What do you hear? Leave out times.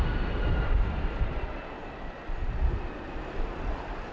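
Jet engines of the Boeing 747-400 Supertanker airtanker flying low: a deep rumble with a thin high whine that wavers in pitch.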